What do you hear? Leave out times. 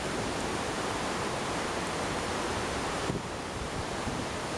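Loud, steady rush of a large waterfall in heavy flow: a dense, even roar of falling and churning white water.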